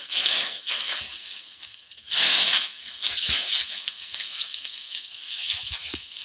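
Leafy tree branches rustling and swishing as a branch is pulled down with a pole and falls through the foliage, in several bursts, the loudest about two seconds in.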